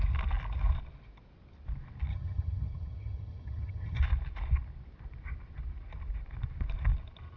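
Wind buffeting the camera's microphone in irregular low rumbling gusts, with a sharp click just after the start. The tricopter's motors are not running.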